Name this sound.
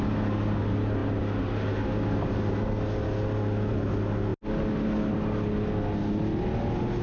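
boat engine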